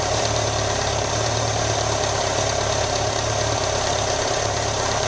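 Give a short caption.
2001 BMW K1200RS inline-four engine idling steadily at about 1,000 rpm.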